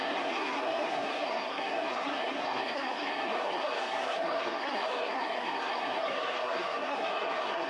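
Commercial spiral dough mixer running steadily, its hook turning through a bowl of barbari bread dough.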